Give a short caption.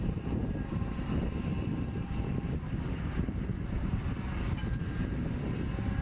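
Kobelco 7055 crawler crane's diesel engine running with a steady low rumble as the crane slews, with faint steady whining tones above it.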